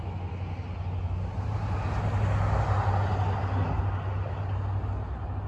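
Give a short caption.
A motor vehicle going by.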